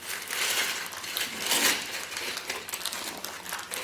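A plastic ziplock bag crinkling and crushed ice crunching and shifting as the bag is dug out of a salted ice bath, an irregular rustle with a louder crunch about halfway.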